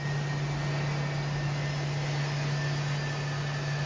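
Jet engines idling: a steady low hum under an even hiss, with a faint high whine. The airliner is holding on the runway, not yet spooled up for takeoff.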